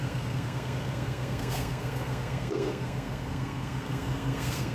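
A single sharp clank of metal on a large aluminium cooking pot a little past halfway, with a short ring, over a steady low hum.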